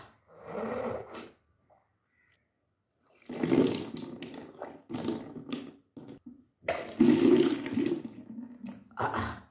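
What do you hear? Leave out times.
Water being vomited back up from a person's mouth in gushes that splash down.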